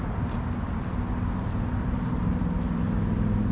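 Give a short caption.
Low engine rumble of passing motor traffic.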